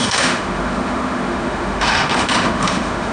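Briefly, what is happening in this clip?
Plastic clicks and clunks of an LG mini hi-fi's cassette deck being handled: the tape door opened, a cassette put in and the door pushed shut, about a dozen separate clicks spread out with short pauses between them, over a faint steady hum.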